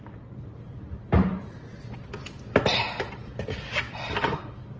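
Kitchen items being handled on a countertop: a dull knock about a second in, a sharper knock about two and a half seconds in, then light handling and clinking noises.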